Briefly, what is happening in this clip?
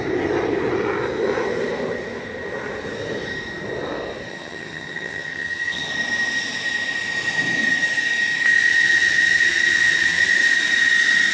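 F-16 Fighting Falcon's jet engine running at ground idle with a steady high whine and bouts of low rumble as the fighter taxis.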